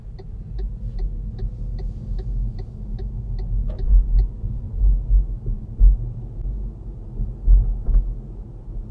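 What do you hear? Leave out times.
Car cabin noise while driving.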